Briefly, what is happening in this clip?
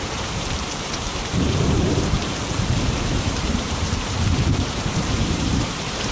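Steady rain falling.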